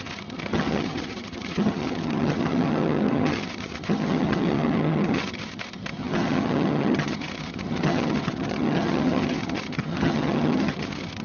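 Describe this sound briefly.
Lynch Imports Head Banger 19-shot consumer firework cake firing.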